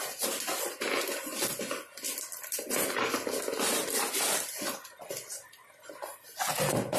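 Cardboard shipping parcel being torn open and handled: irregular rustling, crinkling and tearing of paper and cardboard, louder near the end.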